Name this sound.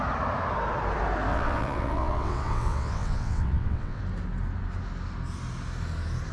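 spray can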